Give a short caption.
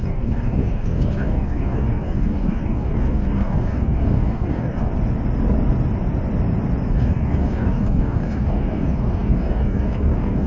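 Airbus A350 jet engines (Rolls-Royce Trent XWB) at takeoff power, heard from inside the cabin.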